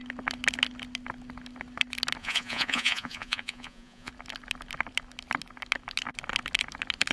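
Dense, irregular sharp taps and splashes of rain and wind-blown water striking a fishing kayak and the action camera's housing while paddling through choppy water, over a steady low hum that fades out about six seconds in.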